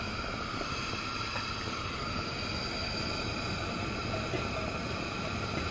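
Steady rushing hum from the gas stove while an empty wok heats on the burner, with one light click about four and a half seconds in.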